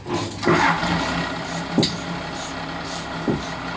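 Hand tools knocking and clicking against the metal housing of a truck gearbox during assembly: a few sharp knocks, one about two seconds in and two more near the end. Under them a steady low machine hum starts just under a second in.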